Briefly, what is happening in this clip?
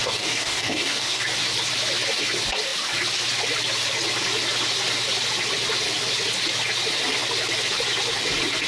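Chicken fillets sizzling steadily on a tabletop electric grill plate.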